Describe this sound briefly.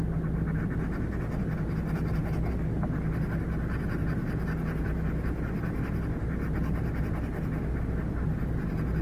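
Graphite pencil shading lightly on a paper worksheet: a soft, steady scratching of quick back-and-forth strokes, over a low steady hum.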